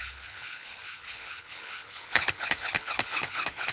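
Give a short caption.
Battery-powered walking plush dog toy switched on.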